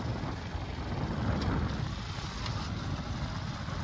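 Motorbike riding along: engine and road noise mixed with wind buffeting the microphone, a steady rumble that rises and falls slightly.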